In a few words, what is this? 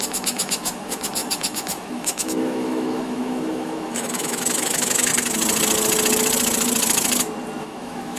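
sandpaper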